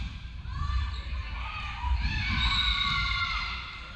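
Female volleyball players shouting and calling to each other on court, loudest about two to three seconds in, over low thuds of feet and ball on the wooden floor of a reverberant sports hall.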